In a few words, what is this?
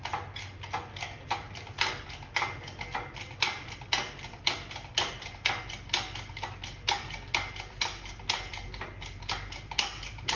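ticking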